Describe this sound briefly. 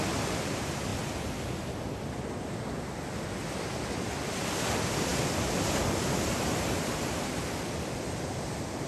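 Surf breaking and washing up the shore.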